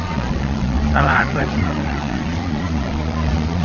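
A steady low rumble, wind buffeting the handheld microphone, runs under the faint chatter of a large outdoor crowd. A voice speaks briefly about a second in.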